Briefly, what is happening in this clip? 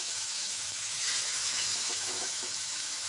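Halved pointed gourds (potol) sizzling in hot mustard oil in a frying pan.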